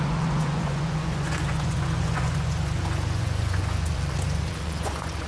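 Steady hiss of running water from a river, with scattered light ticks over a low steady hum.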